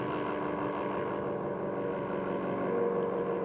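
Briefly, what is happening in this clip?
ACA Cyclone 125 electromechanical tornado siren winding down after its test signal, its tone slowly falling in pitch and fading away.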